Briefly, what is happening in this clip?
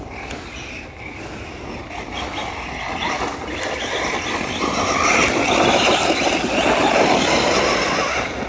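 Radio-controlled basher car driving over a gravel and dirt trail.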